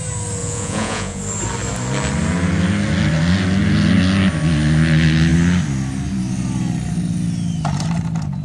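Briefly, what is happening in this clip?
Electric RC helicopter (Beam E4 with a Scorpion brushless motor) flying 3D aerobatics: the motor's whine and the rotor blades' whoosh rise and fall in pitch with each manoeuvre.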